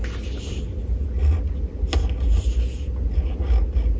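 Pencil tracing letters on the paper page of a small printed booklet: faint, uneven scratching with a light tap or two.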